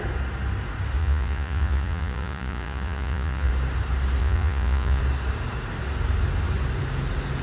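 A low, steady background rumble with no distinct events, of the kind that passing road traffic makes.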